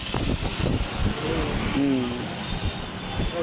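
People's voices talking over steady outdoor street noise, with a few short knocks in the first second.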